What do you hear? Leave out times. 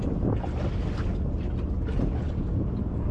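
Wind buffeting the microphone over a steady low drone.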